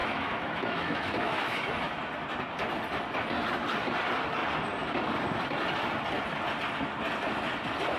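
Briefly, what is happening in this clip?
Passenger train arriving at a platform.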